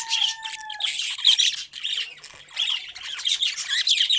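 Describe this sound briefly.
A group of budgerigars chattering steadily: a dense, high-pitched mix of chirps, warbles and squawks.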